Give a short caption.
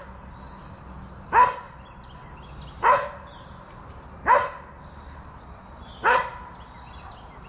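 A dog barking repeatedly.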